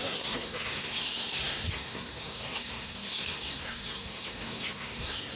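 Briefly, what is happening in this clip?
Chopped fresh taro leaves rustling as hands pile and spread them on a large leaf, many short crisp rustles.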